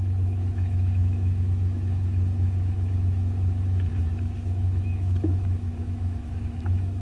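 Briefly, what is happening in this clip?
Motorboat engine running steadily while under way: a low, even rumble with faint steady whining tones above it, swelling and easing a little. It is heard from a camera mounted on the boat's own cabin roof.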